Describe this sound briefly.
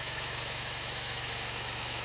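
Toro Z Master zero-turn mower's engine idling steadily, with a thin steady high whine over it.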